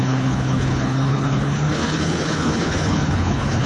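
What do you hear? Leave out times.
Snowmobile engine running steadily at cruising speed under a broad rushing hiss of track and wind.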